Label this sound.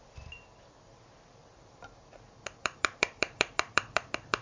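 glass dish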